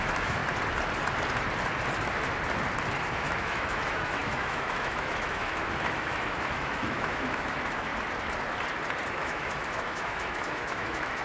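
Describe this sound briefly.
Concert hall audience applauding, a dense, steady clapping that slowly fades.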